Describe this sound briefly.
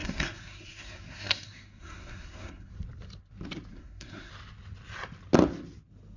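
Hand-work on leather and paper on a cutting mat: a craft knife scraping through leather, paper and tape rustling, and scattered knocks and thumps as pieces are handled, over a steady low hum.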